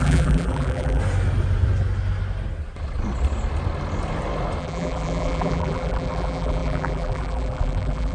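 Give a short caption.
Mitsubishi Pajero 4's 3.2-litre diesel engine working under load as it drives through deep snow, its note swelling and easing.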